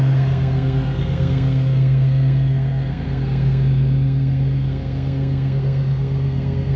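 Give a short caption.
Stand-on zero-turn lawn mower engine running steadily at an even pitch while mowing. The sound swells and shifts as the mower moves about the lawn.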